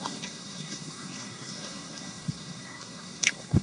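Crisp potato-and-spinach pakora crunching as it is broken and bitten, with soft chewing, over the faint steady sizzle of pakoras frying in oil. A dull knock near the end is the loudest sound.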